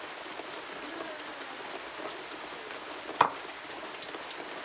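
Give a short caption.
A large knife chopping chicken into pieces on a wooden block.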